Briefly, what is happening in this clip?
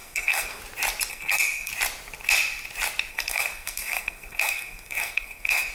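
Small clicks, taps and scrapes of a tripod quick-release plate being fitted and screwed tight onto the base of a DSLR camera, with the camera body being handled.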